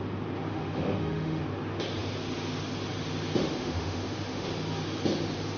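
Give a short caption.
Compressed air hissing from the open end of a dental chair's handpiece hose.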